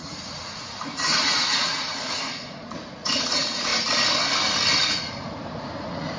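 Diesel railcar approaching and passing close by, its engine humming low and steady under loud rushing, hissing wheel-and-rail noise that comes in two long stretches, the second ending a little past halfway.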